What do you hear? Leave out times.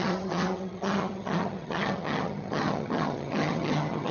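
Darjeeling Himalayan Railway narrow-gauge steam locomotive chuffing as it pulls away.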